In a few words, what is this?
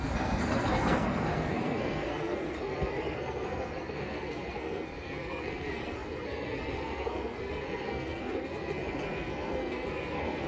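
steam train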